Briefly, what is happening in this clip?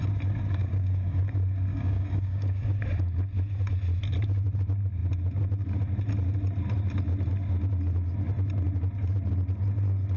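Steady, loud low rumble of wind and road vibration picked up by a camera mounted on the seat post of a bicycle riding through city traffic.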